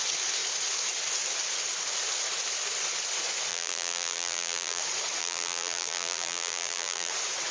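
Small mountain waterfall and stream, water falling over rocks in a steady, loud rush.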